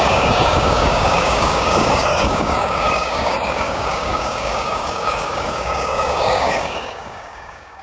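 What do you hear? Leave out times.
Freight trains passing close on electrified track.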